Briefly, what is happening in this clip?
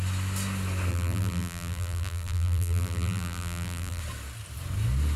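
A 2019 Ram Power Wagon's 6.4-litre HEMI V8 running at low revs on a rough trail.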